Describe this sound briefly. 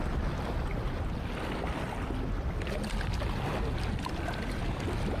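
Wind buffeting the microphone over small waves washing and splashing across a rock ledge at the water's edge, a steady rushing noise heaviest in the lows.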